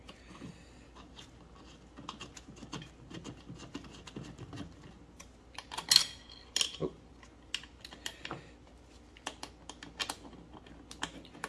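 Small metal clicks and ticks of an Allen key turning bolts by hand in a steel airbag mounting bracket as the bolts are threaded in, with two louder metal clinks near the middle.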